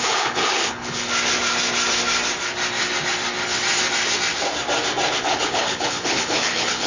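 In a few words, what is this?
paintbrush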